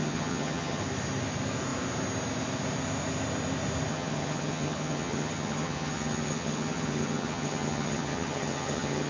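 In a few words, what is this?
milling machine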